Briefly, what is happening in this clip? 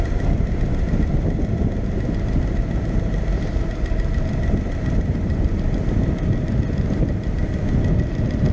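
Steady rattling and rumbling of a mountain bike descending a rough gravel road, with tyre noise and wind on the microphone and a faint steady hum underneath.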